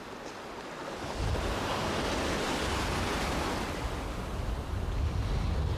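Small sea waves breaking and washing into white water around the wader, with wind rumbling on the microphone. The wash swells up about one and a half seconds in, then slowly eases.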